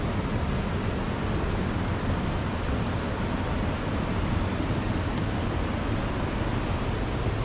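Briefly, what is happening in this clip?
Waterfall rushing.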